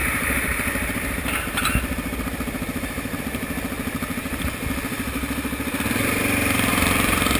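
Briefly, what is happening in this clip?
Suzuki DR-Z motorcycle's single-cylinder four-stroke engine running at low speed, its revs rising and falling several times as the bike pulls away and rides on through the bends.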